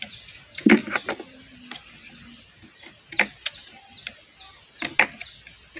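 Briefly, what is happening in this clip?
Knife blade scraping the metal end caps of battery cells, roughening the terminals so solder will stick.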